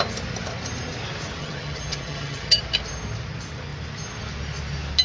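A few light metallic clinks of a socket and extension against a spin-on oil filter as it is unscrewed anticlockwise from the engine, over a steady background hiss. The sound cuts off just before the end.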